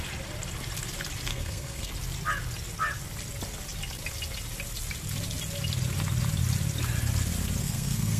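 Hot oil sizzling and crackling as a whole masala-coated katla fish is laid in the pan to fry. A low rumble grows louder about five and a half seconds in, and two short bird calls sound about two and a half seconds in.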